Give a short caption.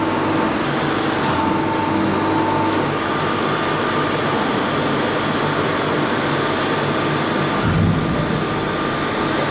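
Steady mechanical hum and whir of a running CNC press brake.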